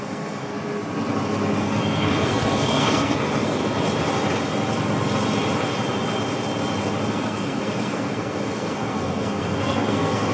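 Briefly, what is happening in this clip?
Tractor engine working hard under load to drive a rear-mounted stone crusher, which grinds rock into the farm track.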